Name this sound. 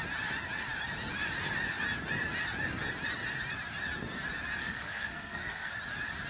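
goose flock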